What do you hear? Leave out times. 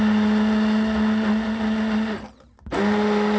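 Electric immersion (stick) blender pureeing sliced banana in a glass beaker.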